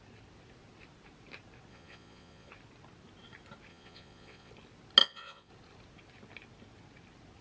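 Close-up chewing and mouth sounds of someone eating pasta salad. About five seconds in, a metal fork clinks sharply against the ceramic bowl as it digs into the pasta.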